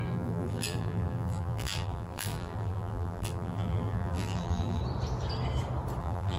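A few short, faint metallic clicks and taps from a steel front bumper being handled and tested on its mounts, spaced a second or so apart in the first few seconds, over a low steady hum.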